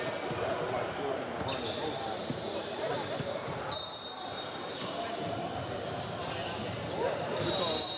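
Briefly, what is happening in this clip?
Basketball game in a large gym: a ball bouncing on the hardwood court, a few short high sneaker squeaks, and players and spectators calling out indistinctly, all echoing in the hall.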